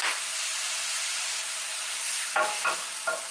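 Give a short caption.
Kitchen cooking sounds as kimbap fillings are made: a utensil knocks against a pan in separate, irregular taps.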